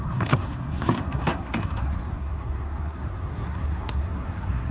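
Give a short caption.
Outdoor ambience of steady distant road traffic that slowly swells.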